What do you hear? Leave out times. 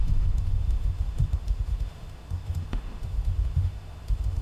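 Typing on a computer keyboard: a quick, uneven run of key taps as an email address is entered.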